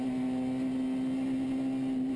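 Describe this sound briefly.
Citroën C2 R2 Max rally car's four-cylinder engine, heard from inside the cabin, running hard at high revs on a stage. Its pitch dips briefly and steps between levels several times through gear changes and lifts, over steady road and tyre noise.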